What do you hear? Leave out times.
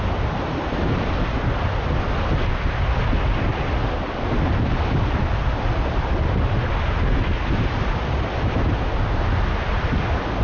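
Wind buffeting a boat-mounted microphone over the rush of water along the hulls of a Dragonfly 25 trimaran under sail; a steady, heavy rumble of wind and water.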